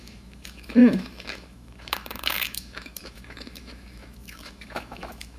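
Close-up chewing of French fries: soft crunches and small wet mouth clicks. There is a short hummed vocal sound about a second in and a brief rustle about two seconds in.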